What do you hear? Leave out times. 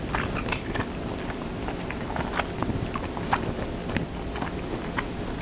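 A person chewing crunchy food.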